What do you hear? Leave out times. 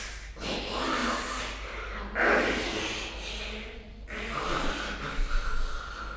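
Two voices improvising with breath-based sounds through cupped hands: several short rushes of breath and hiss.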